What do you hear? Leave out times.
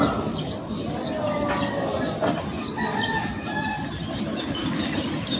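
A weak spray of water from a nozzle-less homemade sprinkler pipe pattering onto leaves and soil in a plant box.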